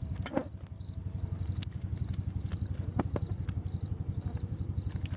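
Crickets chirping in short repeated trills over a steady low, evenly pulsing mechanical hum, with a couple of short knocks about half a second and three seconds in.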